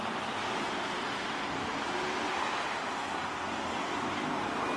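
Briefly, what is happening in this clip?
Steady outdoor rumble of vehicle engines and traffic noise.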